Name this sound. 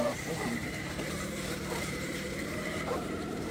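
RC car motor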